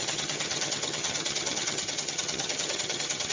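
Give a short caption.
Old-style black straight-stitch sewing machine running at a steady speed, a fast, even clatter as it stitches a straight seam through long cloth.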